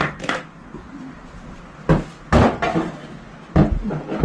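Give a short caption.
A series of sharp knocks and clatters of things being handled on a wooden table: dishes, a pan and utensils set down and moved, about seven in all.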